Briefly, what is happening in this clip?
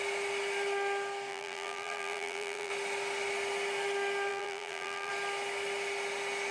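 CNC router spindle running at a steady high pitch while its bit carves relief patterns into a wooden panel.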